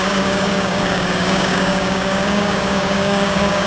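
XK X380 quadcopter's four motors and propellers humming steadily in a hover, a low even drone with fainter higher tones above it.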